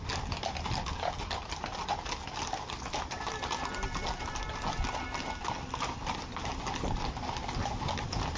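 Many horses walking in procession on cobblestones: a steady stream of overlapping hoof clip-clops.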